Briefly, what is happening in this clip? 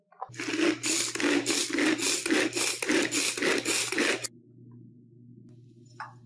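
Pull-cord manual food chopper mincing garlic.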